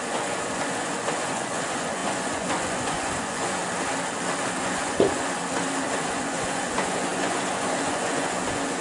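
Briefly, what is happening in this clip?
Pedal-driven bicycle drivetrain and the launcher's spinning wheels whirring steadily, with faint steady hums.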